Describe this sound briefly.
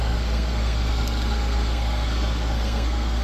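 Steady low hum with a hiss over it, from something running in a small room.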